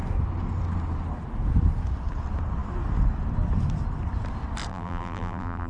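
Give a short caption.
Wind buffeting the microphone outdoors, a fluctuating low rumble.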